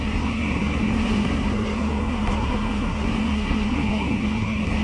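ATV engine running steadily while riding, holding an even pitch and level.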